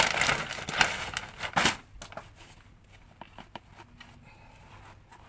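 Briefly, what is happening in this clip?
Plastic potting-soil bag crinkling and rustling, with soil pouring out of it into a planter box.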